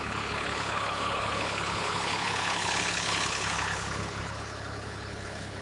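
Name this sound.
tractor engine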